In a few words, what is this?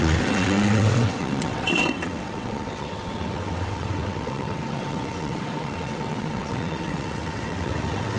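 vehicle horn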